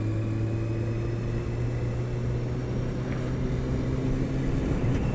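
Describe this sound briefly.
Honda CBR600's inline-four engine pulling as the motorcycle accelerates.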